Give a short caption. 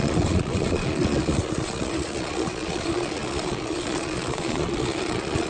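Wind buffeting the microphone of a phone carried on a moving bicycle, with road and tyre noise and a faint steady hum.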